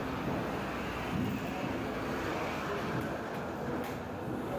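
Steady gym machine noise, an even whooshing rumble like treadmills and ventilation running, with a few light clicks between about three and four seconds in.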